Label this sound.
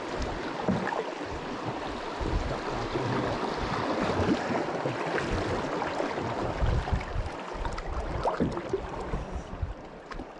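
river water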